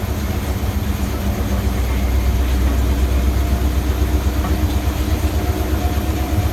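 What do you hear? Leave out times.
Front-loading washing machine running on its final rinse and spin programme: a steady low hum with a motor whine that slowly rises in pitch.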